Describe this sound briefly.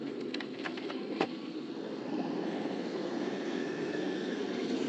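Radio-controlled crawler trucks driving: electric motors and gearboxes whining, the pitch rising and falling with the throttle, over a steady lower drone.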